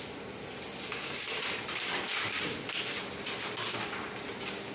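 Paper rustling and crackling as the pages of a thin paper booklet are turned and unfolded: a quick, irregular run of crinkles that starts about a second in and goes on until near the end.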